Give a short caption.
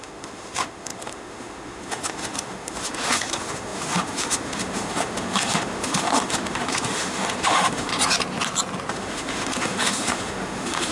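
Paperboard candy-toy box being opened and its plastic and foil wrappers handled.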